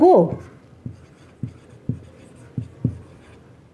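Whiteboard marker writing words on a whiteboard: a series of short strokes, about one every half second.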